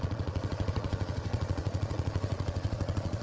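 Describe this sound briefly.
Two-wheel power tiller's single-cylinder diesel engine running steadily and loud under load while driving a rotary cultivator through dry soil, with an even low hum that does not change.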